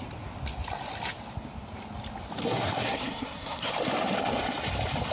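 Water splashing and sloshing as a bream thrashes in a mesh net lowered into the water, louder from about two and a half seconds in.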